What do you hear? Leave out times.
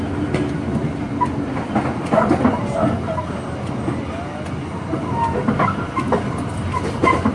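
Kutojaya Selatan passenger train running along the track: a steady rumble with the wheels clacking and knocking over the rail joints.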